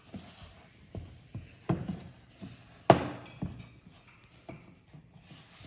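Irregular soft knocks and taps of kitchenware being handled on a counter, about eight in all, the loudest about three seconds in.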